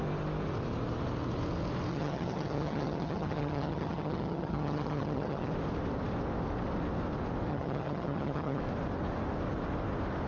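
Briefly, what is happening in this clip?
Twin-turbo V8 car at full throttle in a roll race, its engine note climbing steadily under heavy wind rush on a camera mounted outside the car.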